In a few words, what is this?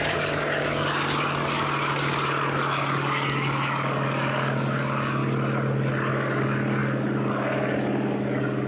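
aircraft engine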